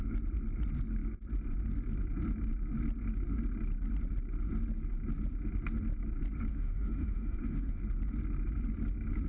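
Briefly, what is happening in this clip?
Steady rush of wind and road noise on a bicycle-mounted action camera's microphone while riding.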